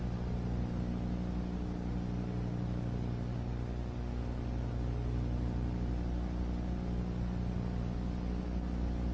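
A steady low hum with several overtones, unchanging throughout.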